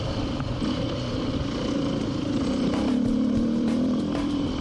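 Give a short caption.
Enduro motorcycle engine being ridden.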